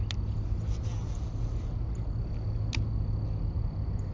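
Baitcasting reel and rod being handled during a lure retrieve: a couple of sharp clicks, the loudest about three seconds in, over a steady low hum and a faint, steady high tone.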